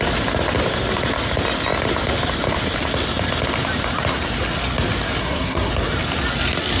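Aerial fireworks display: a rapid, irregular string of sharp bangs and crackles, several a second, over a steady rumble.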